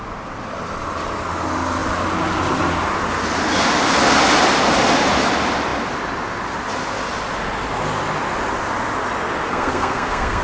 duisburg-bruckhausen - soundscape thyssen kaiser-wilhelm-strasse